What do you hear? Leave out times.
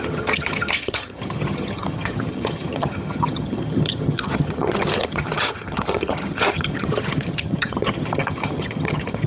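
Mala crayfish shells cracking and crunching as gloved hands pull them apart, close-miked: a run of irregular sharp cracks.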